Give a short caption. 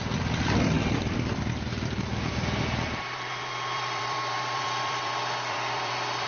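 Tatra 813 8x8 trial truck's diesel engine running steadily.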